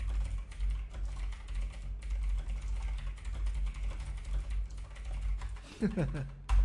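Fast typing on a computer keyboard, a steady stream of key clicks that stops about five and a half seconds in, followed by a single louder knock.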